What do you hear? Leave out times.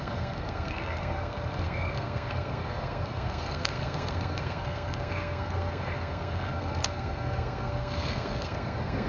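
Black plastic garbage bag rustling and crinkling as it is stretched and wrapped over a wooden board, in short bouts.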